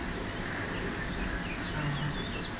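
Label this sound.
juggling balls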